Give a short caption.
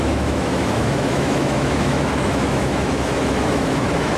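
Steady heavy-machinery noise on a machine-shop floor: a continuous low hum and drone.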